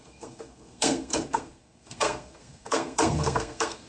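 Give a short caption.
Perforated metal side panel of a tower PC case being slid and pressed into place on the case: irregular scrapes, clicks and knocks of panel against frame.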